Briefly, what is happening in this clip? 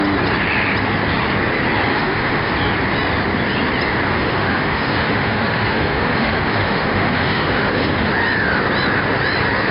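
Wild birds calling steadily in the background, with many short calls overlapping.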